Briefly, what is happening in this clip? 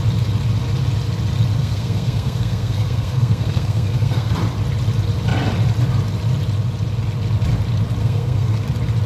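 Chicken pieces deep-frying in hot oil in a steel wok: a steady sizzle over a steady low hum.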